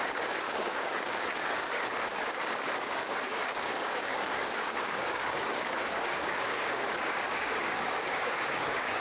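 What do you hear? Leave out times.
A large standing crowd applauding with steady, sustained clapping.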